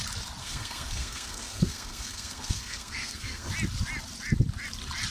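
Water splashing and sloshing as a woven bamboo basket is dipped and worked in the river beside a boat, with a few low knocks. From about two and a half seconds in, a bird calls in a quick run of short repeated notes, about three a second.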